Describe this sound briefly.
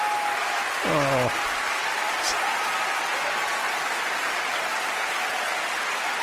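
Concert audience applauding steadily, with a few brief voices rising over the clapping.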